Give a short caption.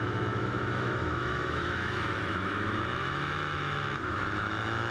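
Racing motorcycle engines heard from on board.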